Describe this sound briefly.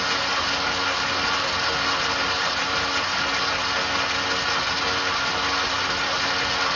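Motor of an enMotion automatic paper towel dispenser running continuously, a steady mechanical hum with several held pitches that do not change.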